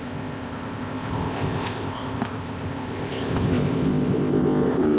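Road traffic noise: a steady engine rumble from motor vehicles, with one engine growing louder over the last second or so.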